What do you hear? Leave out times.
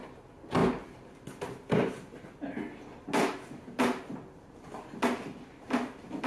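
Hard plastic snowmobile body panels being handled and snapped into place by hand: a string of irregular clicks and knocks.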